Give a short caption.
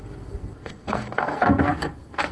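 Ceramic plates and bowls clinking and knocking as they are lifted from and set down on wooden cabinet shelves.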